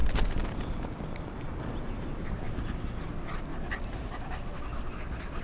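A dog panting as it runs to fetch a thrown toy, with faint scattered ticks over a steady background hiss.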